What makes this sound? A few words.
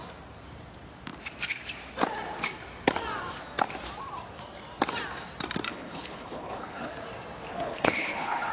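tennis rally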